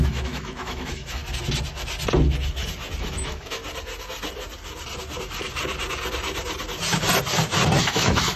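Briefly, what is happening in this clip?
Stiff brushes scrubbing the foam-covered metal of a van's cargo area: a hand brush works over a wall panel.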